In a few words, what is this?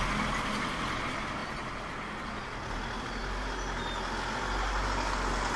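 truck engine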